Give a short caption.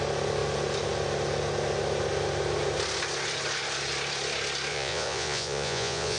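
Vermeer BC1000XL brush chipper running under load as branches are fed in and chipped, its engine drone mixed with the crackle and splintering of wood going through the cutter.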